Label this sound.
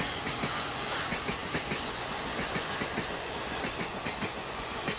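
diesel train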